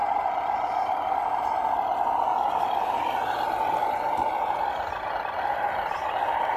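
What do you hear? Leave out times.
Electric drive motor and gearbox of a radio-controlled scale Suzuki Jimny crawler whining steadily as it crawls over dirt and rocks, wavering up and down in pitch a few times with the throttle.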